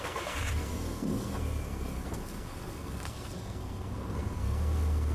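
Small hatchback car's engine starting and running at a low rumble, getting louder near the end as it is revved.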